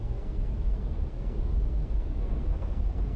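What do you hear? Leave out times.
Off-road vehicle crawling over a gravel riverbed: a steady low rumble of engine and tyres on loose stones, mixed with wind buffeting the microphone.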